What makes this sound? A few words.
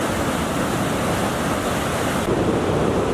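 waterfall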